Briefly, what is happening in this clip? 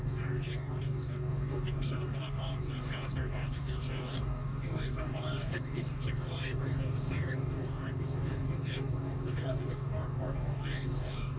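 Car engine and road noise heard from inside the cabin at highway speed.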